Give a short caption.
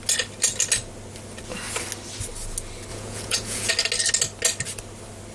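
Small metal hand tool clinking against nuts and bolts on a rotator's metal gearbox housing as they are done up: sharp, irregular clinks in short clusters, with quiet gaps between.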